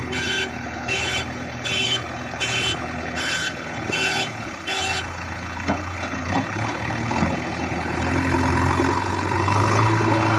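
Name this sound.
backhoe loader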